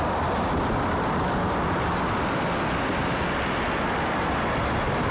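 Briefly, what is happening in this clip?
Steady, loud rush of wind and road noise from an e-bike riding at speed in city traffic.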